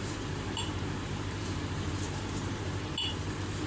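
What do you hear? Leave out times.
Kitchen utensils being handled.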